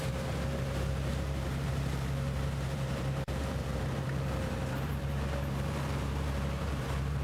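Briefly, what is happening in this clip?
Sightseeing boat's engine running steadily, a constant low drone with a steady higher hum above it, over the rush of its wake churning alongside.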